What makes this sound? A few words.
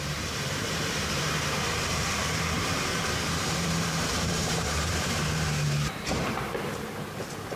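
gunshot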